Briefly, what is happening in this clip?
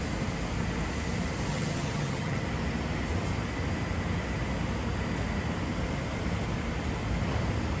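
Taipei Metro electric trains standing at an elevated platform, with a steady low rumble of running equipment throughout.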